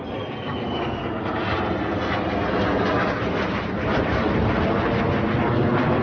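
Two jet fighters flying overhead in formation, their engines making a steady rushing noise that grows louder toward the end, with a faint falling whine in the first second or so.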